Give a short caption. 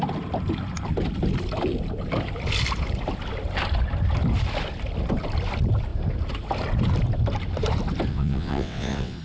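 Irregular knocks and clatter of handling in a small fishing boat, over a steady low rumble of wind on the microphone.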